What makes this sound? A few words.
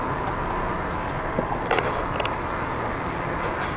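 wind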